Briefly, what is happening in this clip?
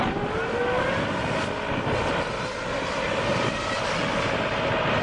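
Zetor 6340 tractor's four-cylinder diesel engine running steadily under load while pulling a corn planter across the field.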